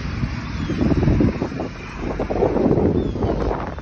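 Wind buffeting the phone's microphone: a rumbling noise that swells twice.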